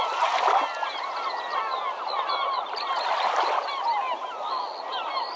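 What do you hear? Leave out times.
A flock of birds calling over one another in a dense, continuous chatter of short chirps and squeals.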